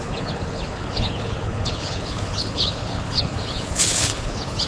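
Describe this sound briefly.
Small birds chirping in short, repeated high calls over a steady low rumble of wind on the microphone.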